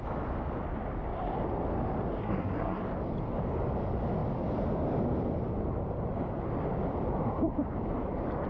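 Steady rushing of ocean water and wind against a camera held at the water's surface, a low, even rumble without breaks.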